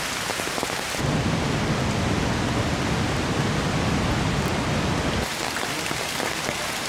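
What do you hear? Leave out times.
Rain falling steadily on forest foliage and wet ground, with many scattered drips.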